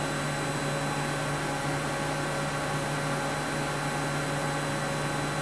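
Steady hum and whir of a powered-up Mazak CNC lathe standing at idle, with a few thin steady tones over it; no cutting, since only the tool path is being simulated on the control.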